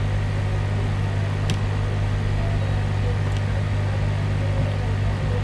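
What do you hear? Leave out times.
Steady low electrical hum from running bench equipment.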